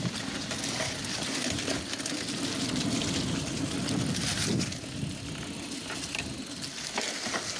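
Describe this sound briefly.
A mountain bike, a 2000 Klein Attitude Race, ridden along dirt singletrack and heard from a chest-mounted camera: a steady rush of tyre and wind noise with frequent clattering knocks and rattles as the bike goes over rocks and roots.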